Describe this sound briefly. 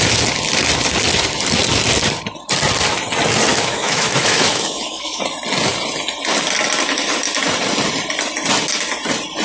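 A plastic bag of frozen peas crinkling as it is handled and tipped out over a frying pan, with a wooden spoon stirring the food.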